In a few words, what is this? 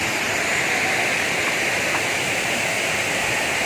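waterfall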